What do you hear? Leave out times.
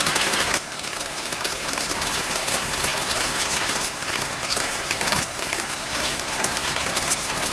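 Steady, heavy rain falling, a dense hiss of countless small drop hits.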